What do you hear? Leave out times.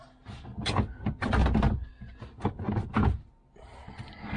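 Plastic cargo-floor trim panels and the spare tire being handled and fitted in the rear cargo well, with an irregular run of knocks, thunks and scraping.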